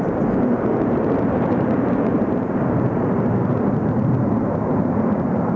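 Military jet aircraft flying over in formation: a loud, steady jet rush.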